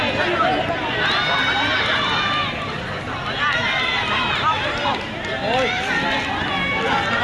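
Several young voices calling and shouting over one another, players and onlookers at a school football game, with one short knock near the middle.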